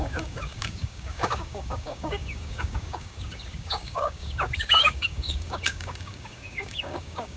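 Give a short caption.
Domestic chickens clucking as they forage, with short calls scattered throughout and a few longer calls now and then.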